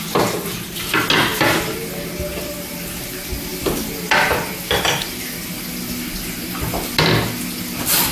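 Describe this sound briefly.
Small wooden toy dishes, bowls and a wooden spoon knocking and clattering against a wooden play kitchen in separate sharp knocks and clicks.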